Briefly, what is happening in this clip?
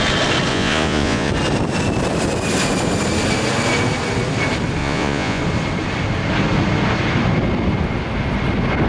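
Airbus A319 twin-engine jet climbing out just after takeoff and passing overhead: loud jet engine noise with a high whine that slides down in pitch as it goes by and moves away.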